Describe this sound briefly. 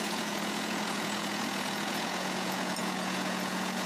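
L&T Case backhoe loader's diesel engine running steadily while the backhoe arm digs, its note dipping and rising slightly now and then.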